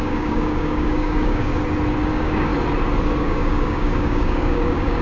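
Case IH Steiger 580 four-wheel-drive tractor driving along a road, heard from inside the cab: a steady drone from its six-cylinder diesel engine and tires, with a hum that shifts slightly about halfway through.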